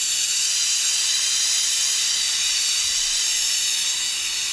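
CO2 gas hissing out of a leaking 1964 Crosman 600 semi-automatic pellet pistol: a steady hiss that slowly fades as the charge escapes.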